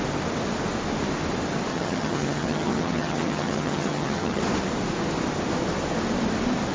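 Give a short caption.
Steady rushing wind and road noise from riding in the back seat of a moving Jeep, loud and even throughout.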